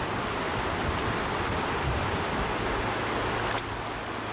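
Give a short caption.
Shallow freestone trout stream running steadily.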